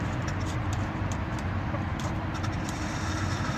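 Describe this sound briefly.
A steady low motor hum, like an engine idling, runs under scattered sharp clicks of chickens pecking feed off the dirt.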